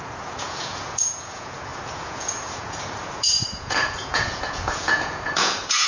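Steel hand tools clinking and ringing against metal. There is a single sharp clink about half a second in, then a quick run of ringing metallic clinks over the last few seconds.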